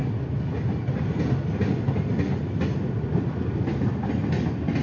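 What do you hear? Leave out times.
Mumbai EMU local train running, heard from on board: a steady low rumble of wheels on rail, with rapid clickety-clack.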